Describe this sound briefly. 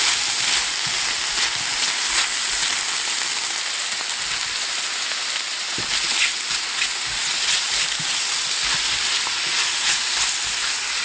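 Zucchini and shrimp sizzling in garlic butter in a stainless steel frying pan, a steady frying hiss, with scattered light clicks as a spatula stirs them.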